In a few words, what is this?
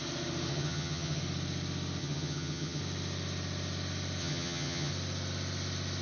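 diesel engine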